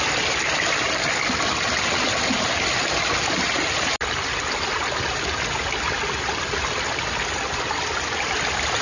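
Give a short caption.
Steady rush and trickle of stream water flowing over rocks.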